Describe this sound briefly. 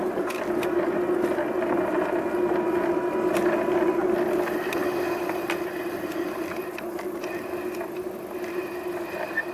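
A bicycle ride in motion.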